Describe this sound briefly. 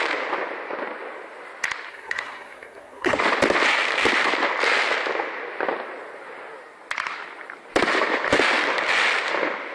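Aerial fireworks bursting overhead.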